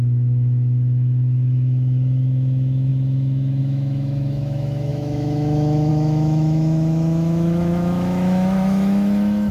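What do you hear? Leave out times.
Big-single-turbo Infiniti G35's V6 engine heard from inside the cabin, pulling steadily under light throttle, its note rising slowly in pitch as the revs climb.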